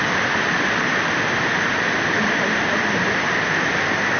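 A river in flood rushing over rocks: a steady, loud rush of water.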